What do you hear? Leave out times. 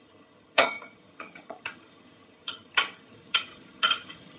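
A metal spoon clinking against glass bowls, about a dozen light, ringing taps in irregular succession as dissolved gelatin is scraped out of a small glass bowl into raspberry juice.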